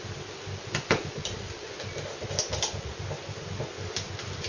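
Light clicks and taps of a precision screwdriver and small screws against the plastic frame of a Samsung Galaxy S3 as the screws are fitted. The sharpest click comes right at the start, another about a second in, and a few fainter ticks follow.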